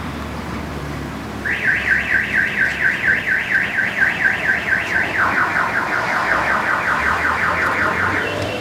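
Car alarm going off about one and a half seconds in and cycling through its tones. First comes a fast rising whoop repeated about five times a second, then a lower, quicker warble, then a higher repeated chirp near the end.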